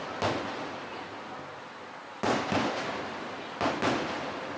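Aerial fireworks shells bursting: five sharp booms at uneven intervals, two in quick succession near the middle, each trailing off in a rolling echo.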